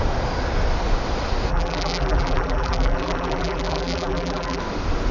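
Steady, distant roar of a jet airliner's engines around the runway, mixed with wind buffeting the microphone in uneven low gusts.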